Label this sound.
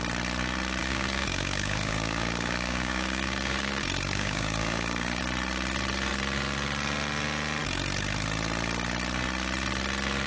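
tractor engine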